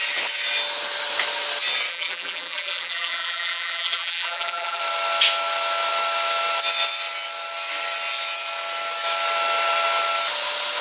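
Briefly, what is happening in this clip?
Sliding table panel saw running and cutting wood, a steady whine under the noise of the blade going through the board.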